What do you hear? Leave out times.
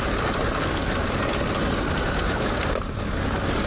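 Motorcycle under way: the engine runs steadily under a rush of wind over the microphone.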